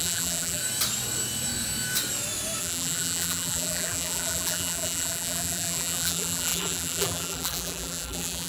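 Hand-sensor flying ball toy hovering: its tiny rotor motor gives a steady high-pitched whine that wavers a little in pitch, with a few short clicks scattered through.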